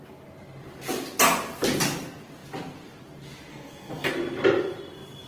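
Short knocks and clatters of a hydraulic gas strut and wall-cabinet fittings being handled during installation, a quick run of them in the first couple of seconds and two more a little past four seconds in.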